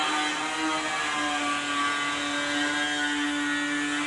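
A small motor running steadily, a continuous whine held at one pitch.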